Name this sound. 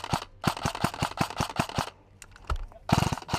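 airsoft gun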